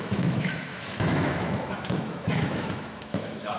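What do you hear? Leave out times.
Two wrestlers scuffling on a wrestling mat: feet shuffling and bodies thudding onto the mat in an irregular run of thumps.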